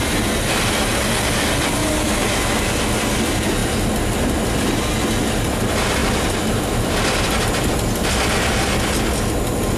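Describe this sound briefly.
Class 661 (EMD G16) diesel locomotive under way.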